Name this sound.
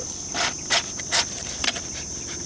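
wood handling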